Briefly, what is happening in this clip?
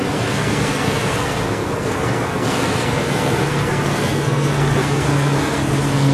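Wind buffeting the microphone over a wash of water, in gusty surges.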